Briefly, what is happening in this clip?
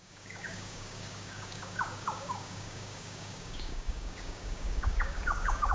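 Outdoor ambience with birds giving short, scattered chirps over a steady low hum.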